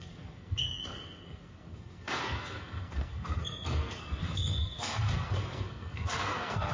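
Badminton doubles rally: a string of sharp racket-on-shuttlecock hits in quick succession, with short squeaks of court shoes and footfalls on the wooden floor, echoing in a large hall.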